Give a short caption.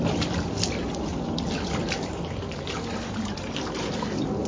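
White domestic ducks dabbling and splashing in shallow trays of water, with water dripping and soft duck sounds.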